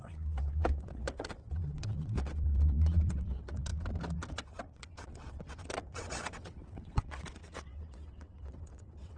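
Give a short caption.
Hands working on the wiring inside an AC condenser's control panel: scattered small clicks, rattles and rustles of wires, terminals and plastic cable ties being handled, over a steady low rumble.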